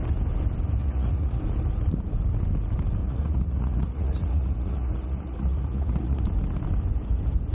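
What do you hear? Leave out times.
Wind buffeting the microphone of a bike-mounted action camera while riding, a steady low rumble.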